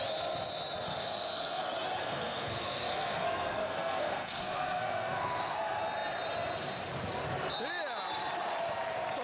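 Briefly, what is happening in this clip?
Indoor volleyball rally in a gymnasium: a few sharp ball strikes and short high shoe squeaks on the court, over steady crowd chatter and shouting that echoes in the hall.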